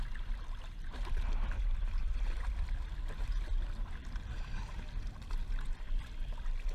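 Sea water rushing and splashing along the side of a slowly moving boat and around a fish held in the water at the gunwale, with a steady low rumble underneath.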